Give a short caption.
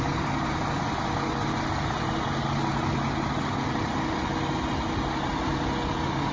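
A 2016 DAF XF460 tractor unit's PACCAR MX-13 six-cylinder diesel idling steadily.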